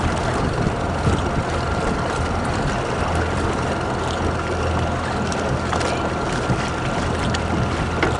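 A boat engine idling steadily with a constant low hum, under indistinct voices.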